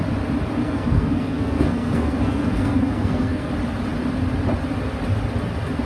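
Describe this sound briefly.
Solaris Urbino 15 city bus heard from inside at the front while driving: steady engine and road noise.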